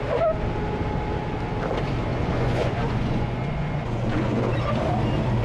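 4x4 engines running at low speed as the vehicles crawl up a steep bare-rock climb, with a few short knocks and clicks scattered through.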